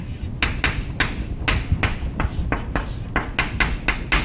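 Chalk writing on a chalkboard: a quick, irregular run of sharp taps and short strokes, about three or four a second, as letters are written.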